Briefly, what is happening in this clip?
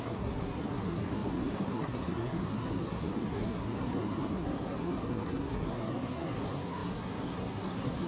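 Steady sound of sea surf washing in over a rocky shore.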